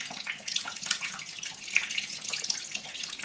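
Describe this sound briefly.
Wort running from a stainless kettle's ball-valve tap and splashing into a plastic bucket, with a crackling spatter.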